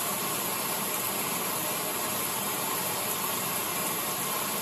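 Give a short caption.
Late-1970s Maytag A806 top-loading washer running with a large load of sheets: a steady, even machine noise with a faint hum and no clear beat.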